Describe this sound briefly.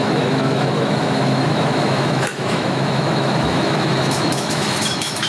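Steady kitchen background noise with a thin high whine, and a few sharp clinks of a metal spoon against a stainless steel mixing bowl while seafood salad is tossed.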